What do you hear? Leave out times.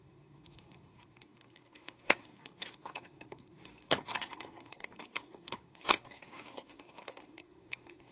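Plastic shrink wrap crinkling and tearing as it is pulled off a VHS tape case by hand.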